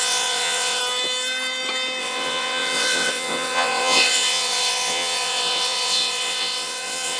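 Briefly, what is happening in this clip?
A combination jointer-planer's cutterhead runs with a steady whine while a board is fed across it, with the rasp of the wood being planed. The whine sags slightly in pitch at times, and the sound breaks off briefly several times.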